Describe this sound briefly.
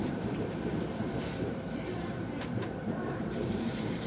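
Steady hum inside a stationary JR East E257 series train car waiting at a station platform, heard through the car.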